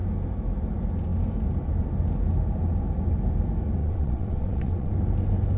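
A car's cabin road noise while driving on a paved highway: a steady, low rumble of tyres and engine with no changes in pace.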